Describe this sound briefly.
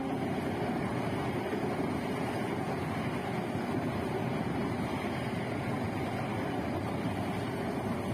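Argo Bromo Anggrek express passenger train's carriages running past a level crossing at speed.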